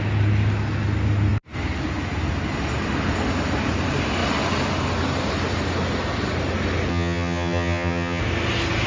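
Road traffic noise: vehicle engines running with a steady low rumble and tyre hiss, no horn sounding. The sound drops out for a moment about one and a half seconds in.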